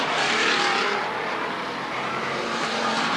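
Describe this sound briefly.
Stock car engines racing around a short oval, the sound swelling as cars pass close and fading as they move away, with the pitch rising and falling as they accelerate and lift for the turns.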